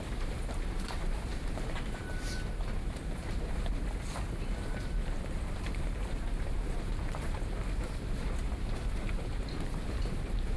Taipei Main Station, Taipei City - walking in the MRT stations